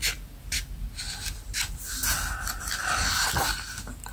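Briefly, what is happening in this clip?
Pages of a large illustrated book being turned by hand: faint paper rustles and soft swishes, a few separate page turns.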